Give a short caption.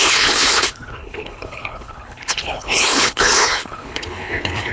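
Close-miked eating.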